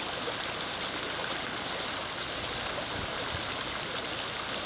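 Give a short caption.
Shallow stream running over rocks: a steady rush and gurgle of flowing water.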